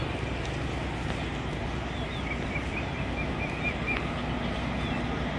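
Low, steady rumble of a distant diesel locomotive approaching, with a small bird chirping a quick string of short high notes in the middle. A steady engine drone comes up near the end as the train draws nearer.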